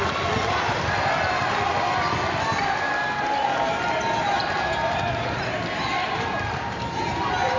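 Live basketball game sound on a hardwood court: a ball dribbling, with players' voices calling out and a low murmur from a sparse crowd in a large hall.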